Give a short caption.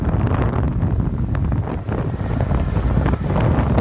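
Wind buffeting the microphone aboard a Boston Whaler Montauk 19 centre-console motorboat underway, over the steady run of its motor and water rushing past the hull.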